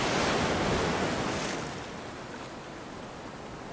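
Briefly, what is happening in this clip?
Sea waves breaking and washing against a rocky shore of boulders.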